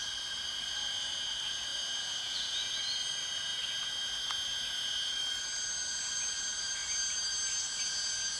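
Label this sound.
insects and birds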